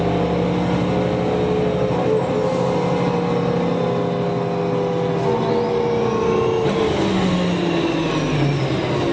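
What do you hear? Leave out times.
Karosa B951E city bus heard from inside the cabin, its engine and Voith four-speed automatic drivetrain running under way.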